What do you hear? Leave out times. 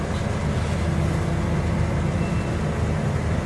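Scania N230UD bus's five-cylinder diesel engine running steadily, heard from inside the passenger saloon with road noise.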